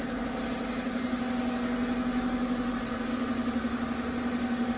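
Steady mechanical hum of a machine running, with one strong low tone and a light, even pulsing in loudness.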